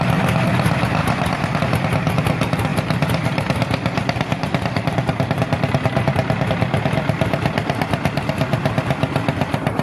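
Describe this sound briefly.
A small engine running steadily with a rapid, even beat of firing pulses, neither revving up nor slowing down.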